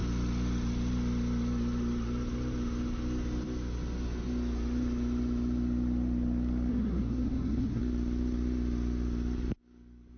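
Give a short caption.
A 2004 Yamaha R6's inline-four engine idles steadily just after being started, running on fresh oil so the oil can circulate before the level is rechecked.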